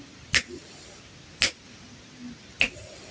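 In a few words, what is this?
finger snapping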